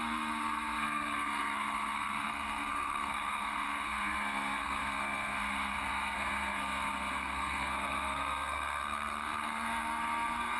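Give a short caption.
Ducati Panigale V4 V4 engine pulling hard around a racetrack.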